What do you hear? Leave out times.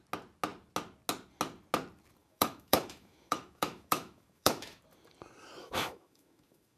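Hand hammer striking hot steel on an anvil, forge-welding the junction of a three-legged stand.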